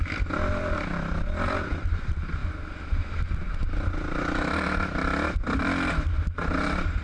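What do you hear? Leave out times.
Off-road dirt bike engine revving up and down over and over as it is ridden hard along a rutted trail, with steady wind rumble on the action camera and clatter from the bike over the bumps.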